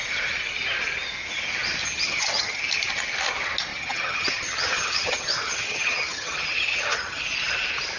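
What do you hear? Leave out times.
Forest ambience: birds chirping over a steady high-pitched drone, broken by sharp clicks and knocks of camp cookware being handled.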